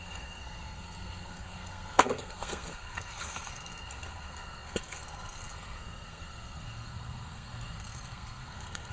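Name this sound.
hum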